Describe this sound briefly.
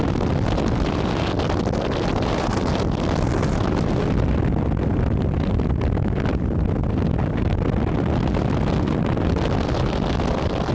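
Storm-force wind buffeting the camera's microphone in a loud, continuous rumble.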